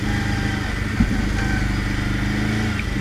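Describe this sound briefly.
ATV engine running steadily while riding over a rocky dirt trail, with a faint whine that slowly rises and falls with speed.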